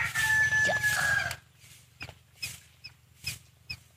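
Newly hatched Muscovy ducklings peeping in short, high chirps, about two or three a second, from a bit before halfway on. Before that, for about the first second and a half, a louder rustle of the nest with a steady high note over it.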